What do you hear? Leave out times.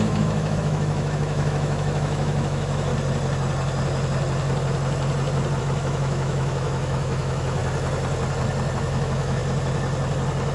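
A Ford engine idling just after starting.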